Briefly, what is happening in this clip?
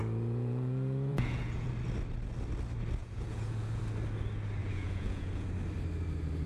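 Onboard sound of a Yamaha Fazer sport bike's inline-four engine under way.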